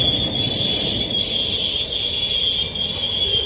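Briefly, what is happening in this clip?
Railway wheels squealing against the rails in a steady high-pitched squeal.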